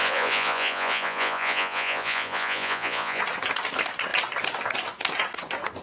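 A small room of people applauding, many hands clapping together. The clapping thins and dies away near the end.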